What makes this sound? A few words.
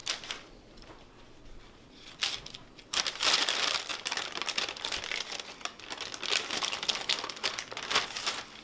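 parchment paper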